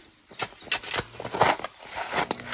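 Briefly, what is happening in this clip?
Metal shovel digging into dry clay soil: repeated scrapes and thuds as the blade bites in and clods and ash are lifted and tossed.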